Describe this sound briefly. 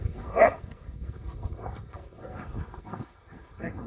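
Border collies at play.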